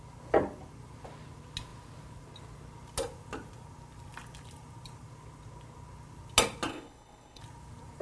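A few quiet, scattered clicks and taps as wet boiled spinach is lifted from the pot with metal tongs and set down to drain, with water dripping off it. The loudest taps come shortly after the start and about two-thirds of the way through.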